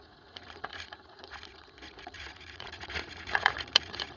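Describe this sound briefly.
Mountain bike riding over a rough dirt singletrack: a continuous rattle and rustle of the bike and the camera mount, with several sharp knocks as the wheels hit bumps.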